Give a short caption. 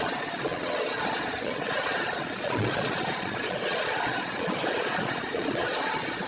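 Vertical form-fill-seal packaging machine running.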